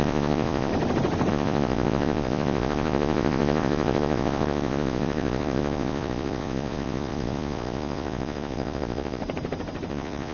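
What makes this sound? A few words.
RC helicopter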